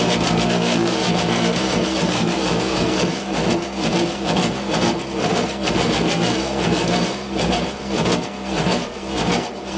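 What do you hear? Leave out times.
Takagi T-K3 tankless gas water heater's burner firing.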